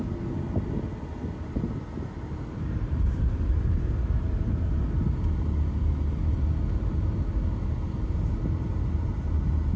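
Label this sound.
car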